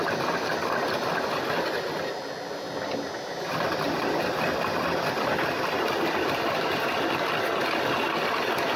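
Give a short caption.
Drill press running, its twist drill cutting through the steel flange of a hub dust cap, with a fast clatter.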